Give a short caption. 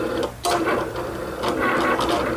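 Cricut Explorer Air 2 cutting machine running a cut, its motors whirring steadily as the mat feeds and the blade carriage travels.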